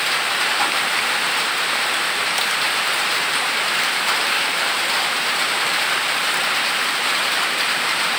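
Steady, even hiss of background noise, with a few faint clicks near the start as plastic toy pieces are handled.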